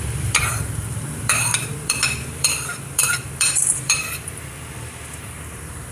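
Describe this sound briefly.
Metal spoon clinking and scraping against a plate and the metal pan as diced ham and carrots are pushed off onto the omelette.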